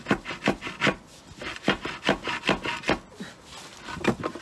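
A wooden ram driven again and again into a square steel tube packed with loose aluminium foil, to compress the foil into a block. It makes a quick run of knocks, about two to three a second, with a pause of about a second past the middle.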